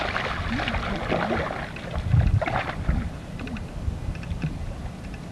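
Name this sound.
water splashing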